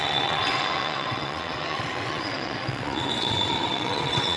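Steady background noise of an indoor basketball hall during a pause in play, with a thin high squealing tone that holds for about a second and a half near the start and again from about two and a half seconds in.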